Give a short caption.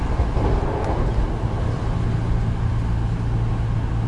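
Hankyu 8000-series electric train running steadily at speed, a continuous rumble of wheels on rail over a constant low motor hum.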